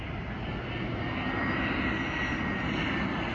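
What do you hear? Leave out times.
Airbus A318 jet airliner passing.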